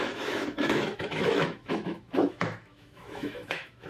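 Box cutter blade slicing through packing tape and cardboard on a shipping box: a long rasping cut followed by several shorter strokes.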